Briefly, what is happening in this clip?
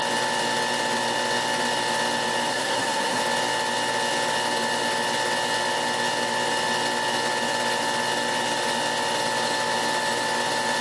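Film projector running: a steady mechanical whir with a constant high hum and a faint, even clatter, unchanging throughout.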